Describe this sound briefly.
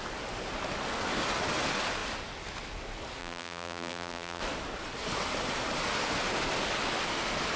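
Small waves breaking and washing up a sandy beach.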